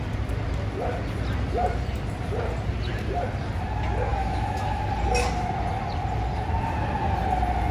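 Small dogs barking in short, separate yaps, about six in the first half, over a steady low rumble of city traffic. From about halfway a long, nearly steady high tone rises over it and carries on through the rest.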